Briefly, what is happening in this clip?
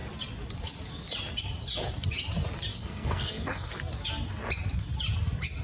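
Baby macaque crying.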